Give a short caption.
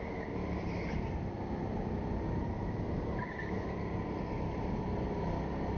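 Go-kart engine running hard, heard from on board.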